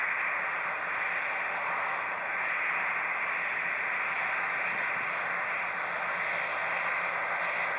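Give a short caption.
Four CFM56-5C turbofans of an Airbus A340-300 at taxi power as the airliner rolls along the runway.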